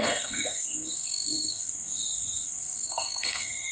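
Steady high-pitched drone of insects, with birds calling in whistled notes, some falling in pitch. A sharp click comes just after the start and two more close together near the end.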